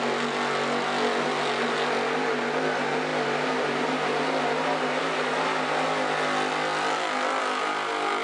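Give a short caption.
Gasoline engine of a Ford pickup held at high, steady revs at full throttle under heavy load as it drags a weight-transfer pulling sled.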